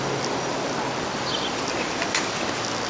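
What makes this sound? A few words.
outdoor ambience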